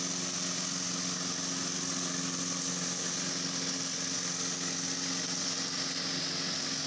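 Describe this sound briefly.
Radio-controlled lawn mower running steadily with an even engine hum.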